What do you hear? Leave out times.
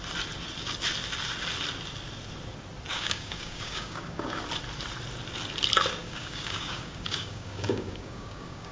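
Wet squishing, crackling and dripping of a hair wash: lather being worked through wet hair.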